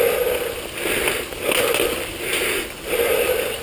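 Mountain bike being ridden along a dirt singletrack: uneven rattle and rustle from the tyres and bike, with wind on the microphone, and one sharp clack a little before halfway as the bike hits a bump.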